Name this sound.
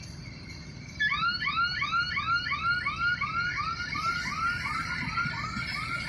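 bird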